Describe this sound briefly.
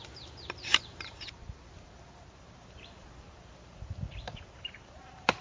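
A hatchet chopping into a dead log.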